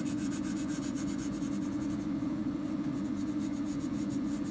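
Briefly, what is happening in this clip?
Pencil crayon rubbing and scratching on paper in continuous shading strokes, blending a dark tone out, over a steady low hum.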